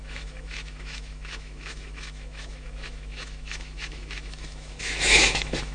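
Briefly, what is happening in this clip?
Barbed felting needle stabbing into white wool over a foam felting pad.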